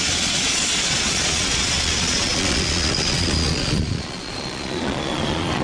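Small steam tank locomotive rolling slowly past at close range, with a loud steam hiss that cuts off suddenly about three and a half seconds in. Its running gear rumbles underneath, with a few knocks near the end.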